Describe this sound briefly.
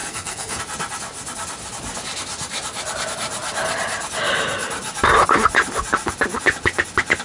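Drawing strokes scratching on paper as a picture is finished.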